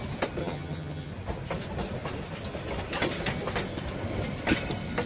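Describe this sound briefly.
Steel wheels of passing train coaches rolling on the rail at close range: a steady rumble broken by irregular clickety-clack clicks and knocks from the wheels and bogies.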